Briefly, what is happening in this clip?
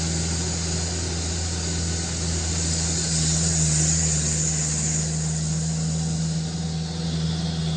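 Truck engine running steadily under way, heard from inside the cab.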